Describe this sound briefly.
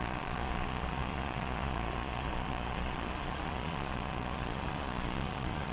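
Steady motor-vehicle noise.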